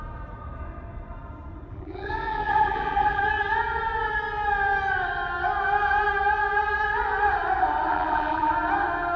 Istanbul - Istambul, mosqué bleue. Appel à la prière 10 mai 2007